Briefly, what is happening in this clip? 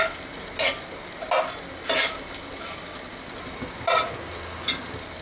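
A metal spatula clinking and scraping against an aluminium pan while dried red chillies are stirred in hot mustard oil: about seven short clinks, each with a brief ring, over a faint steady frying hiss.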